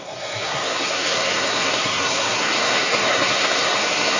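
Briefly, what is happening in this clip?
Hand-held hair dryer blowing.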